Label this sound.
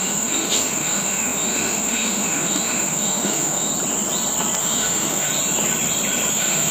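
insects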